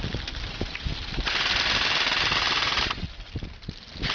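Airsoft rifle firing two full-auto bursts: a fast, even rattle lasting about a second and a half starting about one and a half seconds in, and another starting near the end. A few dull knocks come before the first burst.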